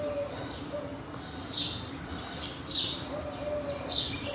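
Birds chirping, with short high calls coming about once a second.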